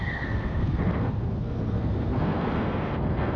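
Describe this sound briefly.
Rental go-kart at race speed heard from on board: a steady rumble of motor, chassis and tyres on the track.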